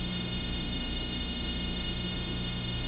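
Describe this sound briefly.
Steady hiss and hum of a blank stretch of videotape playing back static, unchanging throughout, with the hiss strongest in the highs.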